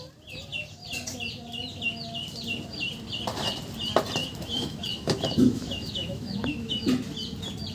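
A chick peeping over and over: short, high, falling chirps, about four a second. A few knocks and clatters come partway through as firewood is pushed into the stove.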